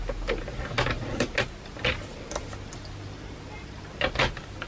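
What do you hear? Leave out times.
A paper trimmer's scoring blade being run along cardstock to score it every centimetre all round, with the card shifted and repositioned between passes: a string of irregular sharp clicks and light scrapes.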